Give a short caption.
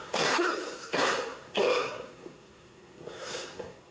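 A man coughing in a string of sharp coughs, about five strong ones.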